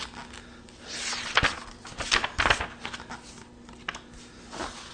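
Pages of a hardcover book being turned and handled: a handful of short, soft papery swishes and rustles.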